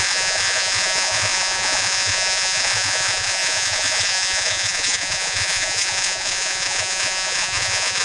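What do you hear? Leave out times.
Wind rush and road noise on a helmet-mounted camera at riding speed, with a faint low motorcycle engine hum that wavers in pitch underneath.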